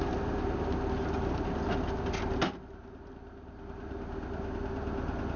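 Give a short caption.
Tractor-driven Lippel forest wood chipper running off the tractor's engine: a steady mechanical hum with a few sharp clicks.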